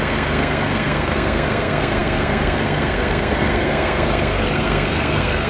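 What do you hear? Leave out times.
Steady low rumble of street traffic and idling engines.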